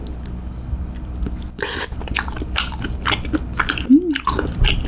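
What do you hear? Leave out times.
A person eating close to the microphone: repeated crunchy bites and chewing, many sharp crunches throughout.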